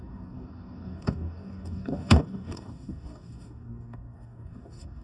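Stretched hard saddlebag being set onto a Harley-Davidson touring motorcycle's mounts: a few separate knocks and clunks, the loudest a little before halfway, over a steady low hum.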